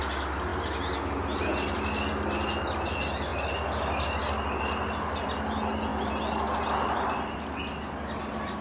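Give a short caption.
A flock of small finches chirping and twittering, many short high calls overlapping.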